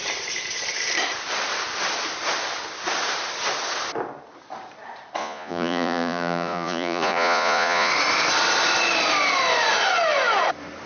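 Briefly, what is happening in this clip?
DeWalt miter saw making two cuts.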